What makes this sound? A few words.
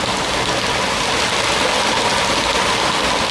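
duck splashing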